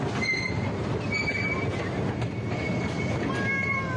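Miniature ride-on park train running, a steady rumble of carriages on the track with repeated short high-pitched wheel squeals and a squeal gliding down in pitch near the end.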